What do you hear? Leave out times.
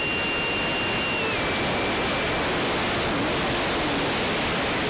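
RC plane's electric ducted fan whining in flight, heard through the onboard camera's microphone under a loud, steady rush of air.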